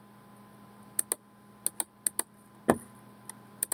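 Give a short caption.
Scattered sharp clicks of a computer mouse and keyboard, many in quick pairs, over a faint steady hum.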